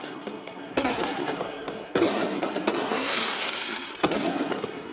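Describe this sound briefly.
A dense barrage of fireworks: a steady crackle with many bangs one after another.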